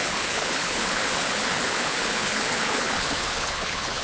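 Shallow stream water running in a thin sheet over a granite outcrop, a steady rushing hiss. About three seconds in, a louder steady rushing noise cuts in suddenly.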